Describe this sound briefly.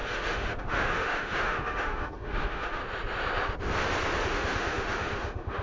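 Wind rushing over the microphone, swelling and dropping away several times, with a motorcycle engine running underneath.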